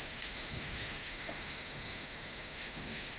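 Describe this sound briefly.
Many Japanese wind chimes (fūrin) tinkling faintly and irregularly in the breeze.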